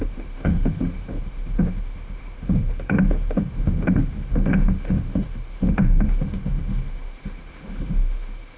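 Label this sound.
footsteps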